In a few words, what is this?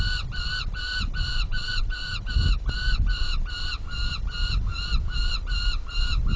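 falcon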